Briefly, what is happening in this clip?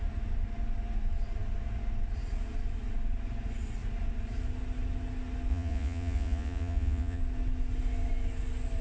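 Aircraft pushback tug's engine running under load as it moves an Airbus A320 by a towbar on its nose gear.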